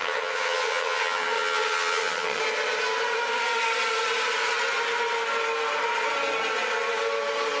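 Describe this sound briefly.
600 cc supersport racing motorcycles running at high revs as they race past, a continuous loud, high-pitched engine note that slowly rises and falls in pitch.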